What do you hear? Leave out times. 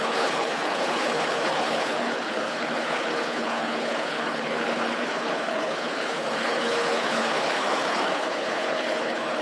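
Caterpillar next-generation excavator's diesel engine and hydraulics running steadily while it swings and digs, a continuous hum with a faint whine.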